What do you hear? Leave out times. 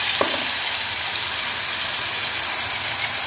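Tomato purée sizzling steadily in hot oil, with cumin and black mustard seeds that have just crackled, in an aluminium kadai.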